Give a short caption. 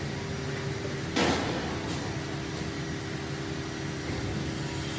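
Belt conveyor of a TV assembly line running, carrying a pallet board along its belts with a steady mechanical whir and rub.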